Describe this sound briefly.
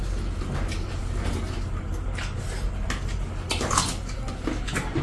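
Hand-eating sounds: fingers mixing rice and curry on steel plates and mouths chewing, giving scattered small smacks, squelches and clicks.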